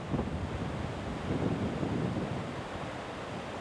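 Floodwater from a swollen river rushing steadily over a weir and pouring out of a sluice outlet. The river is running high after heavy rain.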